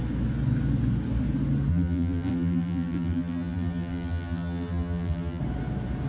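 Steady low background rumble with a constant low hum under it, unchanging throughout, and a couple of faint light ticks.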